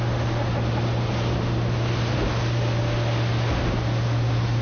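Outboard motor of a center console fishing boat running with a steady low drone, under wind on the microphone and water noise.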